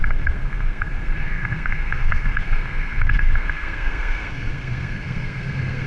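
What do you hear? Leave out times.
Road and traffic noise heard from a camera on a bicycle riding through city streets: a steady hiss of tyres and passing vehicles.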